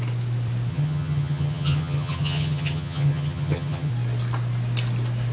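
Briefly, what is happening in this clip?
A chicken wing being bitten and chewed close to the microphone: scattered short wet clicks and crunches. Underneath runs a steady low hum, the loudest thing throughout.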